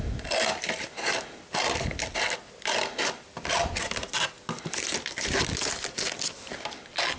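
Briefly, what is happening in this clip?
A thin plastic bottle being cut and handled.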